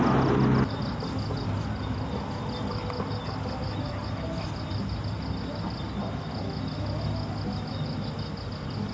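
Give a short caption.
Crickets chirping steadily in a high, pulsing trill.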